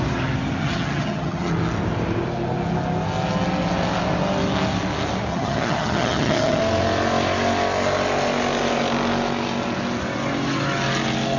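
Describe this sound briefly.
Several stock race cars' engines running hard around an oval track. Their overlapping engine notes rise and fall as the cars come past and move away, loud throughout.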